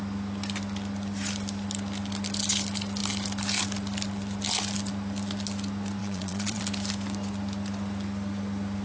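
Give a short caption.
Foil trading-card pack wrapper being handled and torn open.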